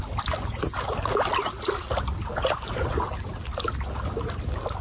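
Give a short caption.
Small waves lapping and trickling on a sandy, pebbly lake shore, with many irregular small splashes over a low steady rumble.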